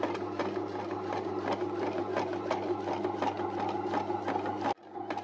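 Bread maker's kneading motor running steadily, its paddle turning a ball of atta dough in the pan, with frequent light knocks. The hum drops sharply about five seconds in, then carries on more faintly.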